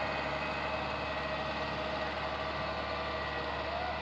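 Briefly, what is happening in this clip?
Massey Ferguson 385 tractor's four-cylinder diesel engine working hard under heavy load as it pulls an overloaded sugarcane trolley.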